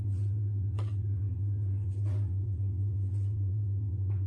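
A steady low electrical hum, with a few faint light clicks about once a second from a spoon against the bowl and dish as cinnamon sugar is sprinkled over sliced apples.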